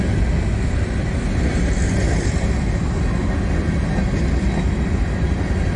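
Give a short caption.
Freight train of open-top phosphate hopper cars rolling past, the steady rumble of steel wheels on the rails.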